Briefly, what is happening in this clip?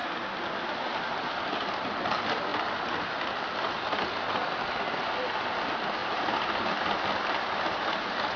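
Model freight train running on a layout's track.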